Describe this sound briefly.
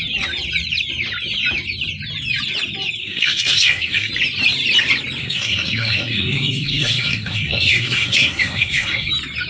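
A crowd of young kampung chickens peeping and chirping without a break while they feed.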